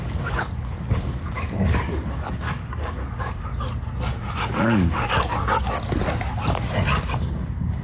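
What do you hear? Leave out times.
American Bully dogs playing and running in grass.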